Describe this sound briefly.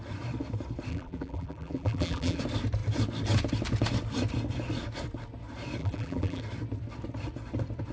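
Electric shake table running a strong simulated earthquake, shaking a tall model tower built of wooden sticks so that it rattles in a fast, rasping clatter over a steady low hum.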